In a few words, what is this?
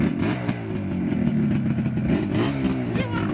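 motorcycle engine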